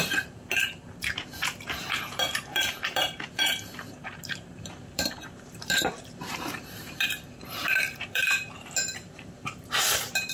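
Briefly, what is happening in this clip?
Small metal fork clinking and scraping against a ceramic plate as the last noodles and sauce are gathered up: many short, irregular clinks.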